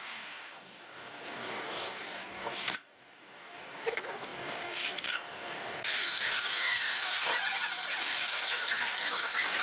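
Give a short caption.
Cordless drill at work in plywood.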